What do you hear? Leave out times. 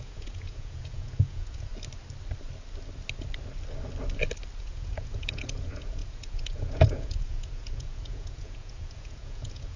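Underwater sound through a submerged camera: a steady low rumble of moving water with faint scattered clicks and crackles.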